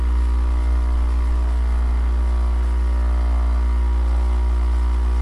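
Nescafé Dolce Gusto Mini Me capsule coffee machine running its cold rinse cycle: the pump runs with a loud, steady hum while water pours into the mug.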